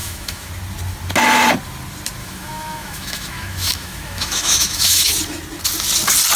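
Epson L3150 inkjet printer working through a print-head cleaning cycle, its mechanism running with a steady low hum. A short, louder mechanical buzz comes about a second in, and rushing, hissing noises near the end.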